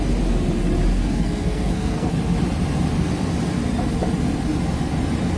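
Eicher truck's diesel engine running steadily, heard from inside the cab while the truck drives along a rough dirt road.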